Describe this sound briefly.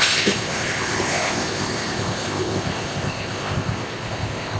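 Loaded coal hopper cars of a long freight train rolling past on a curve, their steel wheels squealing against the rails over the steady rumble of wheels on track.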